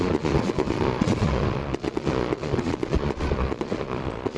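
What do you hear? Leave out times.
Aerial fireworks shells bursting in rapid, continuous succession, with many sharp bangs and crackles overlapping throughout and no pause between them.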